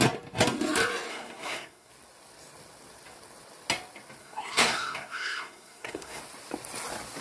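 Metal pot and utensils clanking and knocking in several clusters, then a wooden spatula scraping and stirring boiled vegetables and field beans in a metal pot.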